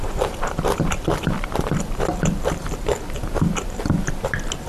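Close-miked chewing of a mouthful of food, a quick run of wet smacking clicks several times a second.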